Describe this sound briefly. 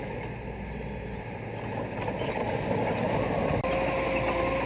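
Small bulldozer's diesel engine running under varying load.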